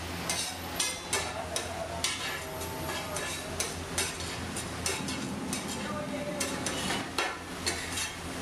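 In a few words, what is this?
spatula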